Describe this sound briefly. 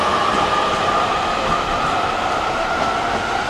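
Orange-and-green striped JR East commuter electric train pulling away, its traction motors whining in tones that rise slowly in pitch as it accelerates, over the rumble of the train on the rails.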